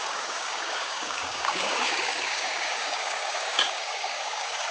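Shallow, wide creek running over a stony bed: a steady babble of flowing water.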